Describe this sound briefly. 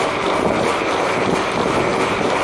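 Steady wind rush over the microphone with rolling tyre and road noise from riding along a paved street.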